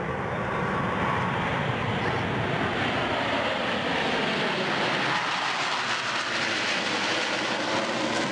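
Jet roar of four Blue Angels F/A-18 Hornets flying over in diamond formation. It grows louder over the first second or two, then holds steady, its tone sweeping down about halfway through as the jets pass overhead.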